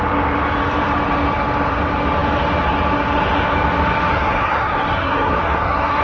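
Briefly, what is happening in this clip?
Union Pacific diesel freight locomotives running past, a steady engine drone with held whining tones over it.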